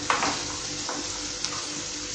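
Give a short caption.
Chicken pieces frying in a pan, a faint steady sizzle, with scattered clinks and knocks of kitchen utensils.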